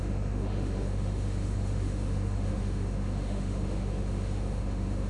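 River boat's engine running with a steady low drone.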